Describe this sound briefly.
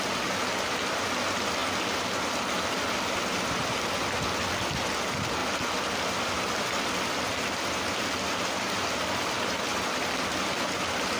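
Steady rain falling, an even hiss that never lets up.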